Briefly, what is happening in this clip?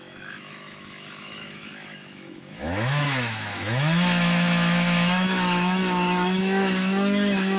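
Two-stroke chainsaw held at high revs.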